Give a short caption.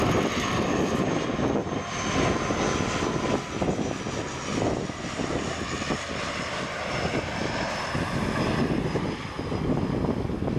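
Bombardier Dash 8 Q400 turboprop on approach, its Pratt & Whitney PW150A engines and propellers giving a steady drone with a high whine.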